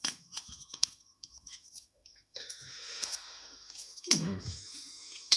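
Handling noise of a phone camera being moved about one-handed: scattered sharp clicks and ticks, a stretch of hissy rubbing near the middle, and a heavier bump about four seconds in.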